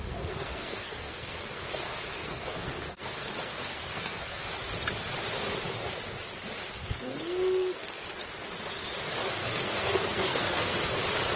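Steady rush of wind and water on a sailing yacht under way, with wind buffeting the microphone. A short rising note, then held, is heard a little past halfway.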